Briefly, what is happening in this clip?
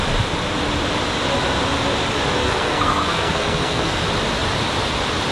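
Creek water cascading down a rocky chute of white water: a steady, even rush.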